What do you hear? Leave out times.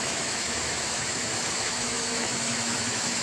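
N-scale model trains running on the track.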